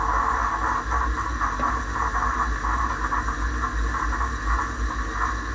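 Bosch dishwasher running mid-cycle, heard from inside the tub: a steady low hum under a fluctuating hiss of water.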